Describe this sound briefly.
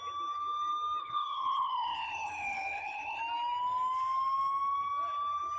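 Fire engine siren wailing.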